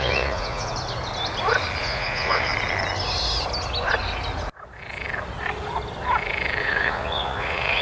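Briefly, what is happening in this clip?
Frogs croaking at a pond, many short calls overlapping.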